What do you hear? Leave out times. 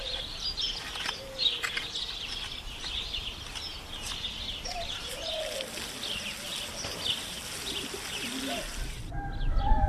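Garden birdsong: a steady chorus of small-bird chirps over repeated low dove coos.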